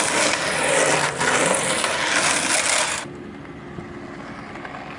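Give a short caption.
Skateboard wheels rolling loud and fast over concrete in a bowl, with repeated sharp clacks and slaps of the board hitting the concrete.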